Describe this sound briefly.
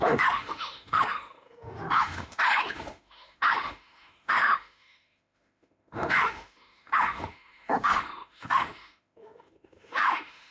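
Dogs barking face to face in repeated clusters of two to four short, sharp barks.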